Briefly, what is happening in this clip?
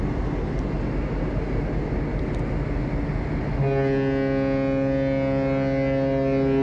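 Steady wind and machinery rumble on deck.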